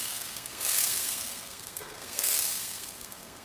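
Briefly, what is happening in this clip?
Moong dal and spinach batter sizzling on a hot, oiled tawa as it is ladled on and spread in circles with a steel ladle.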